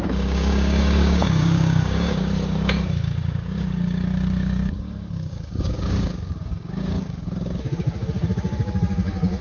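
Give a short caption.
Suzuki DR200's single-cylinder engine running as the bike rides along the trail, its note rising and falling with the throttle.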